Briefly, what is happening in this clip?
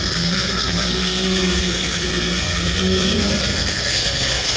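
Several chak-pur, ridged metal funnels of coloured sand, scraped with metal rods to trickle sand onto a Tibetan sand mandala.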